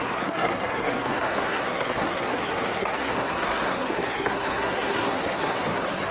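Wind buffeting a small action camera's microphone: a loud, steady rushing noise.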